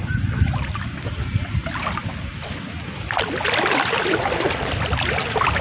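Water sloshing and splashing around a person's legs as they wade through waist-deep reservoir water, starting with a sharp splash about three and a half seconds in; before that only a low rumble.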